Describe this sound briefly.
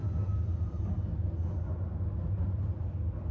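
Cabin noise of a 71-931M Vityaz-M low-floor tram running along the track: a loud, steady deep rumble of the moving car.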